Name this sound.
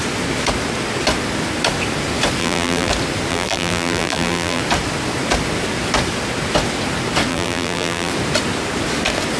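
clicks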